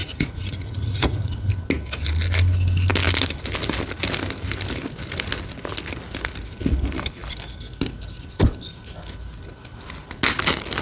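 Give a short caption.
Blocks of dyed gym chalk crushed and crumbled between the fingers: irregular crunching and gritty crumbling, with a few sharp cracks as pieces snap.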